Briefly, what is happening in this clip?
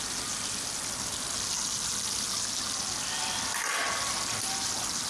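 Chicken pieces splashing into a large aluminium pot of spiced liquid.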